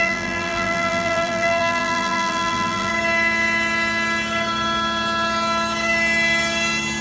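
A CNC router's 2.2 kW spindle running at about 14,000 rpm with a steady whine, while the stepper motors drive the cut and add steady tones that come and go as the axes change direction. Some of the higher tones drop away near the end.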